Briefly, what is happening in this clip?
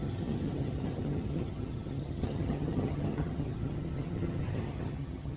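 R179 subway train running, heard from inside the car.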